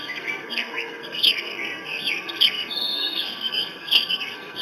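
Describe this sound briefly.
Small birds chirping and singing in many short overlapping calls, with a faint steady hum underneath.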